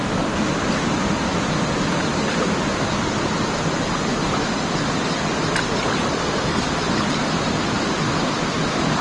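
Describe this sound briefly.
Steady rushing of river water, an even hiss with no rhythm or pitch.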